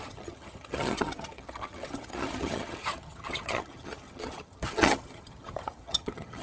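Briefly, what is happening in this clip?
Hands working a rubber inner tube and tyre onto a small mobility-scooter front wheel rim.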